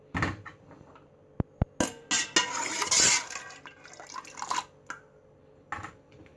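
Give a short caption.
Metal spoon clinking and scraping against a steel pot while stirring cooked chickpeas in their liquid. Scattered knocks and a few sharp clicks come first.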